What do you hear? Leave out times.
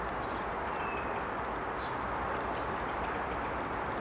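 Steady outdoor background rush, even and unchanging, with a few faint, short bird chirps high above it.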